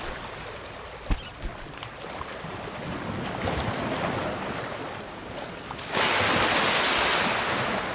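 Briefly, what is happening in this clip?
Ocean waves washing in.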